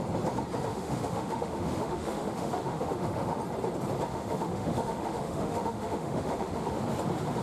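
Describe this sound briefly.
Freight train of BCNA covered wagons behind a WAG9 electric locomotive passing close by at speed. The wagon wheels make a steady, loud rumble and clickety-clack over the rail joints.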